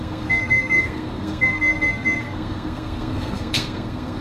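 Gas range's oven timer beeping, three quick beeps at a time repeated about once a second, signalling the bake time is up; it stops about halfway through. About a second later there is a single sharp click as the oven door is pulled open.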